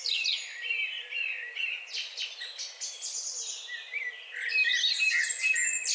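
Recorded birdsong laid over an intro: many small birds chirping and twittering in quick overlapping calls, busiest near the start and again about four and a half seconds in, thinning out near the end.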